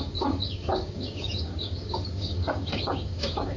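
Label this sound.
chicken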